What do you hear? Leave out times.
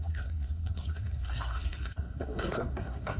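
Water sloshing and dripping as a rubber-gloved hand swishes soapy water around a plastic tub: irregular small splashes.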